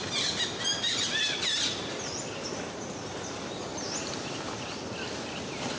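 Small birds chirping faintly: a quick run of high twittering notes in the first two seconds, then a few softer scattered chirps.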